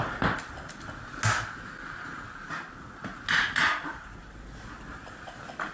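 Scattered airsoft gunfire: isolated sharp cracks and knocks a second or more apart, with a louder pair about three seconds in.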